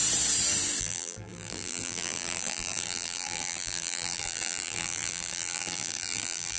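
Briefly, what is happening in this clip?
Electric power tool scouring rust off a steel truss tower before repainting: a steady, high-pitched rasping.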